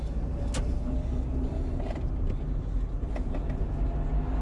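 A car heard from inside its cabin while driving: steady low engine and road rumble, with a faint whine slowly rising in pitch and a few light clicks.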